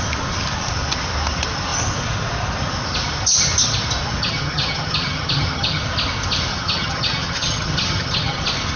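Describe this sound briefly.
Forest ambience.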